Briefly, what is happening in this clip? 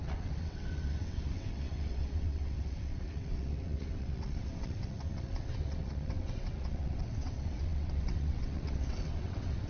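Freight train's covered hopper cars rolling past over a grade crossing: a steady low rumble of steel wheels on the rails with rattling from the cars.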